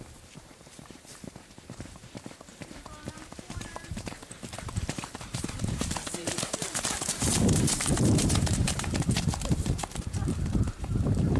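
Hoofbeats of a horse loping over dry pasture ground, a quick run of thuds that grows much louder as the horse comes up close and passes about seven and a half seconds in.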